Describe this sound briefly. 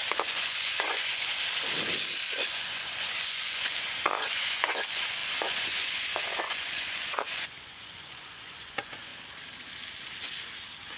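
Frog meat and lemongrass sizzling with a steady hiss in a steel frying pan on a portable gas stove.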